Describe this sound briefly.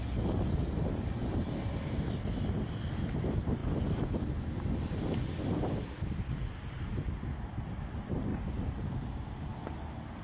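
Wind buffeting the microphone.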